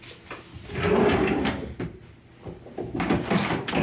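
Bathroom vanity drawer slid open and its contents rummaged through: rustling and scattered knocks, with a sharper knock at the very end.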